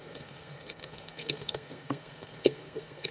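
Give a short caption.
Clear plastic carrier film being peeled off heat-pressed transfer vinyl on a sweater: faint, irregular small crackles and ticks as the film lifts away, with light handling of the fabric.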